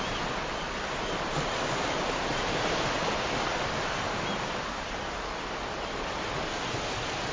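Steady rushing sound of open-sea waves, with no distinct breakers.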